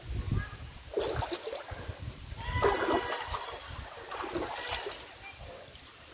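Shallow river water trickling and splashing over stones, with a few short animal calls about one, two and a half and four and a half seconds in.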